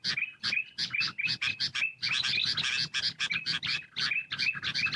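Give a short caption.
Bird-lure recording of bulbuls, sooty-headed bulbul mixed with ruby-throated bulbul, chattering noisily in a dense, unbroken stream of rapid, repeated chirps and whistles. The excited 'ribut' chatter is the kind used to call wild bulbuls in.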